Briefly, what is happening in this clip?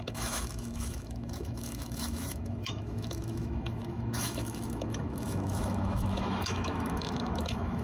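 Thin plastic carry bag crinkling and rustling as a four-way cross lug wrench turns lug nuts through it, the bag beginning to tear, with a few sharp clicks of the wrench on the nuts.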